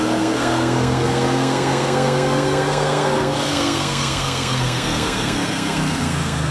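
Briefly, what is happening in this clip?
Callaway-supercharged V8 of a GMC Yukon Denali making a wide-open-throttle pull on a chassis dyno.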